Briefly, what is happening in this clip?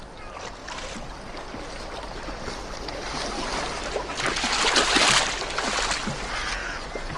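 Kayak paddle strokes splashing in the river, with waterfowl calling between them.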